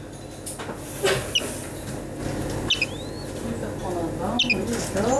Ottignies-Louvain-la-Neuve, Belgique - Birdsbay, hospital for animals
Birdsbay is a center where is given revalidation to wildlife. It's an hospital for animals. Here, we can hear a lonely greenfinch, mixed in the common sounds of the daily life of the center. Strangely, he's doing the timepiece. But why ?